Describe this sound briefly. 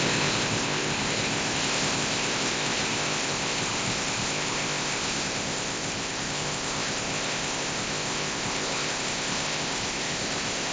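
Heavy rain pouring down in a steady, loud hiss, with no let-up.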